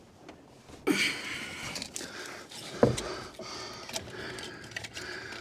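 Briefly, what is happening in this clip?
Hands working at a copper refrigerant lineset and its insulation.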